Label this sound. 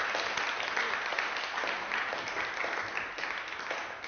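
applause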